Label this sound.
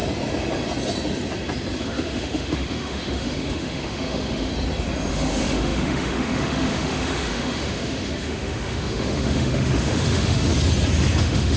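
freight train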